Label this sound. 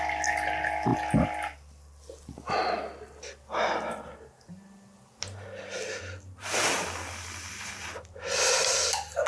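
eating sounds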